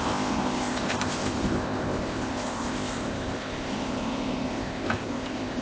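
A 1981 General Electric central air conditioner's outdoor condensing unit running steadily: a constant hum with a low drone over the rush of its condenser fan.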